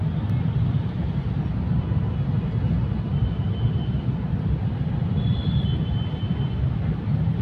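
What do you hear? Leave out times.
Steady low rumble of outdoor background noise.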